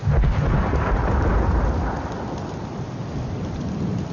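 A sudden low rumble starts about a quarter second in and fades away over about two seconds, over a steady outdoor hiss.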